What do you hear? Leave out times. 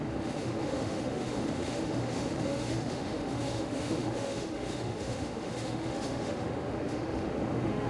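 Manual chain hoist lowering a heavy 50 hp electric motor.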